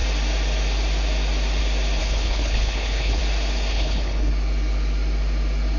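Hot-air rework station blowing a steady hiss of hot air onto a circuit board to melt the solder of a small surface-mount part, with a constant low hum beneath. About halfway through, the hiss changes tone as its higher part drops away, then fills back in near the end.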